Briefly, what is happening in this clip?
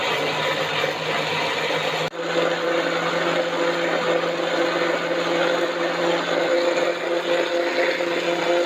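Countertop electric blender running steadily, grinding a thick red spice paste with a little added water.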